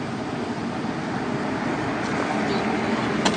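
Steady low outdoor background rumble with one short sharp click near the end.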